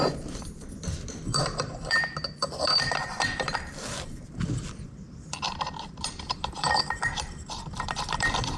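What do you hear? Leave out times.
Scattered metallic clinks, taps and scrapes of hand tools and aluminium engine parts being handled during bench assembly of a Predator 212 small engine. The sounds are intermittent, with a few short ringing metal notes among them.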